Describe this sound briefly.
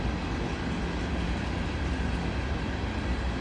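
Freight train of covered hopper cars rolling past, a steady rumble of wheels on rail.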